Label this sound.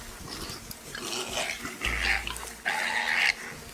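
fighting animals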